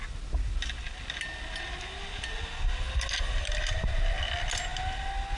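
Zip-line trolley running down the steel cable: a faint whine that rises steadily in pitch as the rider picks up speed, with scattered metal clinks on the platform.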